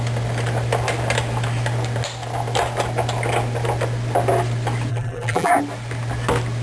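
Sizzix Big Shot die-cutting and embossing machine being hand-cranked, its rollers pressing a cutting-plate and embossing-folder sandwich through with a run of light clicks and ticks. A few louder clicks come near the end as the plates come out, over a steady low hum.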